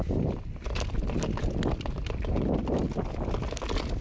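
Mountain bike ridden down a dirt trail, its tyres rumbling over the ground under a dense, irregular run of knocks and rattles from the bike.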